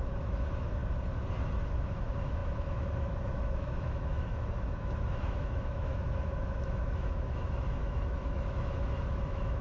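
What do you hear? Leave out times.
Semi truck driving at a steady speed: a constant low engine and road rumble with a steady hum on top.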